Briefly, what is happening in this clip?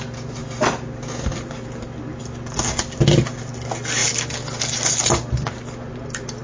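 Plastic shrink wrap crinkling and tearing as a box cutter slits it off cardboard trading-card boxes.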